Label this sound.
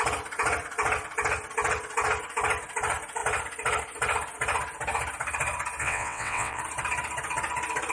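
tractor engine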